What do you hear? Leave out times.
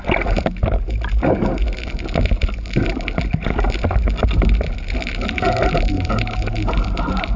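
Underwater noise picked up through a camera housing while swimming: a steady low rumble of water moving past the housing, with scattered clicks and crackles.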